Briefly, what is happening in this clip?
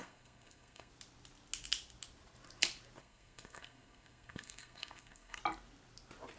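Dungeness crab shell being cracked and snapped apart by hand, with scattered sharp cracks and crunches.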